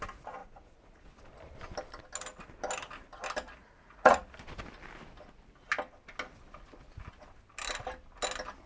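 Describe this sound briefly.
Irregular metallic clicks, taps and clinks of hand work on stainless steel brake lines and their fittings, coming in clusters with short quiet gaps between.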